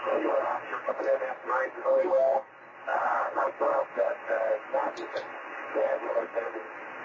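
A man's voice on a 10 GHz amateur radio signal, coming out of the receiver's speaker thin, narrow and hissy. The speech is garbled beyond understanding because the signal arrives by scattering off rain drops and clouds.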